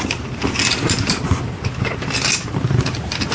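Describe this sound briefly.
Chihuahua puppies playing, with short scattered puppy yips and grumbles among clicks and rustling on fleece bedding.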